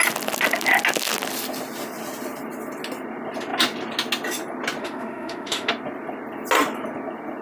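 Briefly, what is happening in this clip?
Kitchen tap running into a stainless steel sink while leafy greens are rinsed and rubbed by hand, a quick run of splashes and rustles.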